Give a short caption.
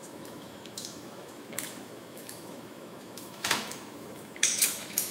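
A few faint clicks in near silence.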